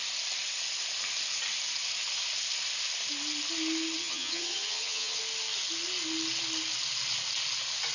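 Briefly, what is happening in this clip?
Two whole tilapia frying in hot oil in a wok, the oil sizzling steadily.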